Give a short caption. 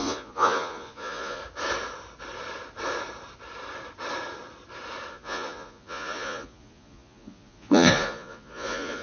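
A man breathing hard through a fast set of push-ups.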